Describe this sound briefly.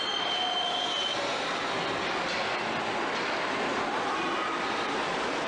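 New York City subway train running through an underground station, a loud steady rumble of steel wheels on rail.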